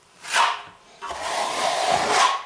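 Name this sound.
drywall knife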